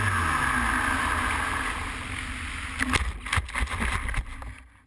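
An RC plane's electric motor whines down in pitch as the throttle is cut, and the rush of air past the plane fades as it glides in. Then a few sharp knocks and rustles as it touches down and bumps to a stop in dry grass.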